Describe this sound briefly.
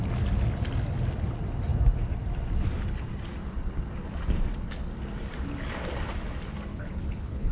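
Splashing from a person swimming in a pool, over a steady low rumble and faint hum.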